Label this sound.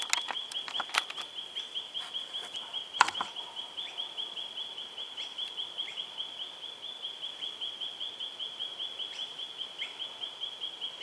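animal call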